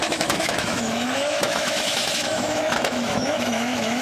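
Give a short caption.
An SUV engine revving hard while its tyres spin and squeal through a smoky donut burnout.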